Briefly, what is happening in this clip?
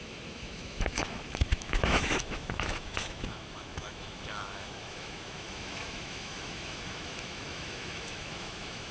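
Steady rush of ocean surf and wind, broken by two bursts of sharp crackling clicks.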